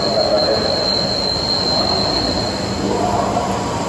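An E653 series electric express train running slowly into the platform, with a high, thin, steady squeal from its wheels and brakes as it slows. The squeal stops about three seconds in, leaving the train's rumble.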